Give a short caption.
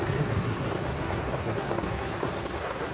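Heavy hail and rain pelting the trees and forest floor in a loud, dense hiss.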